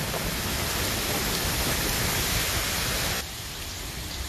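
Heavy wind-driven rain in a severe thunderstorm, a dense, loud, steady hiss. About three and a half seconds in it drops abruptly to softer rain splashing on pavement.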